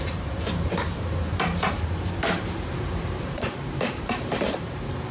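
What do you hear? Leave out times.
Scattered clicks and knocks of a phone camera being handled and repositioned.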